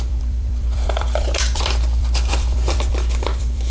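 US dollar bills rustling and crinkling as they are handled and slid into a cash envelope in a binder wallet, in short scattered crackles over a steady low hum.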